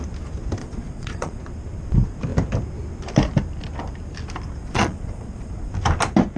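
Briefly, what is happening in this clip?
Irregular small clicks and knocks of airsoft gear being handled and loaded, a few sharper knocks among them.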